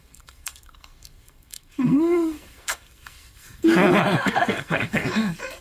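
Soft chewing and mouth clicks of someone eating a strawberry, then a woman's wordless voice: a short rising-and-falling sound about two seconds in and a longer, wavering one near the end.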